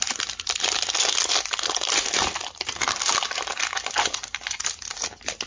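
Foil wrapper of a 2021-22 Donruss Basketball card pack being torn open and crinkled by hand, a dense crackling rustle that stops shortly before the end as the cards come out.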